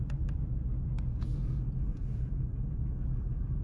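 Pickup truck's engine and road noise heard from inside the cab, a steady low rumble, with a few light clicks in the first second or so.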